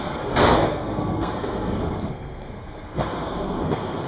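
Two handgun shots, about two and a half seconds apart, each echoing in the hard-walled indoor range.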